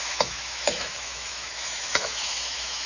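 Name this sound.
frying vegetables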